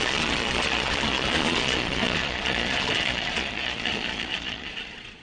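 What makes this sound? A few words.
tractor engine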